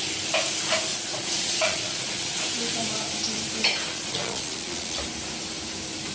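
Food sizzling in a frying pan on a gas hob as it is stirred, the utensil clinking against the pan a few times. A steady low hum runs underneath.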